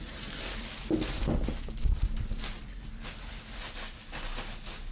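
Clear plastic shrink-wrap film crinkling as it is peeled off and crumpled, with a single dull thump about two seconds in; the crinkling grows fainter after that.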